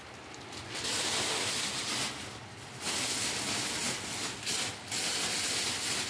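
Rustling and rubbing handling noise, heard in several spells a second or so long, as dry food and its containers are moved about.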